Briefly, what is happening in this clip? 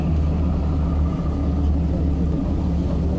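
Tram running along its tracks: a steady low rumble and hum of its motors and wheels on the rails, heard from inside the tram.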